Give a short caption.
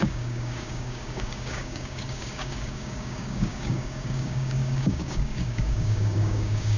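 Black vinyl upholstery being handled and pulled over a kick panel board: rustling and crinkling with scattered clicks over a low rumble.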